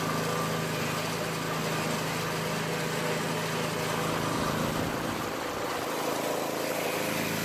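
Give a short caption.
The Toro 521 snowblower's 5 hp Tecumseh engine catches at once and runs steadily.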